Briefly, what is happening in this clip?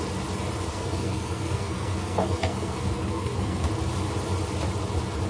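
Ground spice paste of shallot, garlic, red chilli and candlenut sizzling steadily as it fries in oil in a nonstick frying pan.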